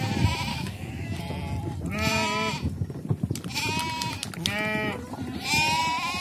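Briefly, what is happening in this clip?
Sheep bleating, about six wavering calls one after another, some from several animals overlapping.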